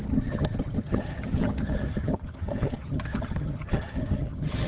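Irregular footsteps and knocks on rough, rocky trail as a mountain bike is walked rather than ridden, over a steady low rumble, with a short hissing scrape about four and a half seconds in.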